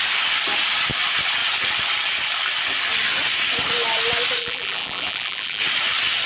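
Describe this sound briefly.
Raw potato chunks sizzling in hot mustard oil in a kadai: a loud, steady frying hiss. A few light clicks come from a metal spatula turning the pieces.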